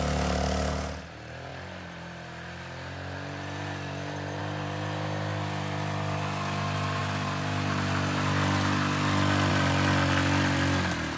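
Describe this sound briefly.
150 cc Hummer-style ATV's single-cylinder four-stroke engine, with automatic transmission, revving up and down as the quad pulls away and is ridden across snow.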